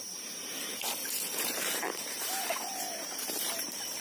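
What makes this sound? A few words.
footsteps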